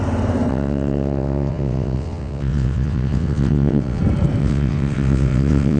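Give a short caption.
Vehicles driving by on snow-covered roads, one of them a snowplow dump truck.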